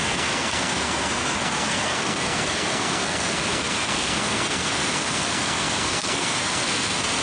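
Water rushing out of a dam spillway into a concrete channel: a steady, even noise. One sharp click about six seconds in.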